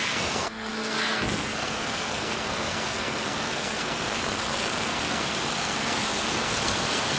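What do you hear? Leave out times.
Onboard audio of a SkyHunter FPV plane in flight: a steady rush of wind over the microphone with the steady hum of its electric motor and propeller.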